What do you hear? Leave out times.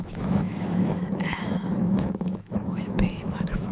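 Long fingernails scratching and rubbing fast over a sponge foam cover right on a microphone, a dense, continuous scratchy rustle with a deep pulsing rumble underneath.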